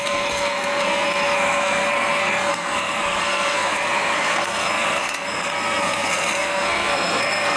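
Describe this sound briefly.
Vacuum cleaner running steadily with a constant whine as its wand sucks leaves and small debris off garden railway track.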